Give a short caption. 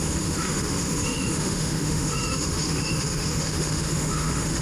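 Passenger train rumbling on the rails as it runs away around a curve, with wind buffeting the microphone.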